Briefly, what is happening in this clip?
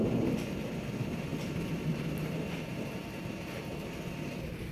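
Thunder rumbling over falling rain.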